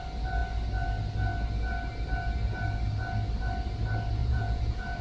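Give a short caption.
Japanese level-crossing warning bell ringing in a fast, steady two-tone pulse over a low rumble.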